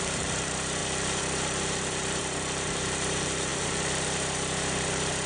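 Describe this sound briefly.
Snowblower's four-stroke engine pull-started on choke with the recoil starter: a couple of pulls.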